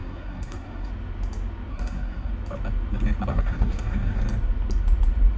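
Scattered computer mouse and keyboard clicks over a low hum that grows louder in the second half.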